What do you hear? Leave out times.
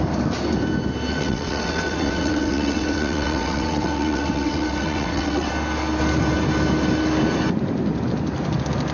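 Steady hum and whine of airport apron machinery around a parked Boeing 737-800 jet, over a low rumble.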